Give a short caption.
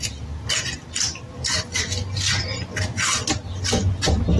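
Serrated knife cutting around and picking out the core of a beefsteak tomato.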